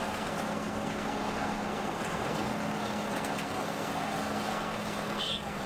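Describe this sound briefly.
Large diesel engine of heavy earthmoving machinery running steadily, its pitch dipping and rising slightly now and then.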